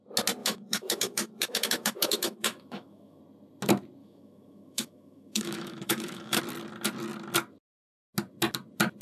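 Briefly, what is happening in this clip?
Small neodymium magnetic balls clicking and snapping together in quick runs of sharp clicks, with pauses between the runs.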